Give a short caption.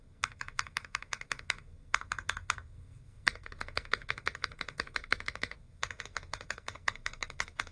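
Fast typing in bursts on a CIY Gas67 mechanical keyboard with lubed AKKO Wine Red switches, PBT keycaps and foam and tempest mods. The keystrokes are soft and creamy with a little pop.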